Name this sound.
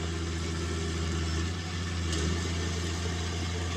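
diesel engine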